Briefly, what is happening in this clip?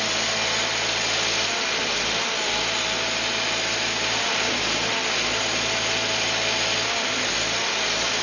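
Diesel engines of a trailer concrete pump and of a concrete mixer truck discharging into its hopper, running steadily while concrete is pumped.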